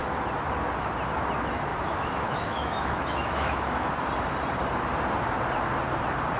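Steady outdoor background noise with a few faint, brief bird calls.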